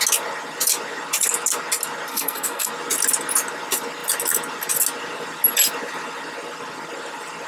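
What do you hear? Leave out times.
Power drill running.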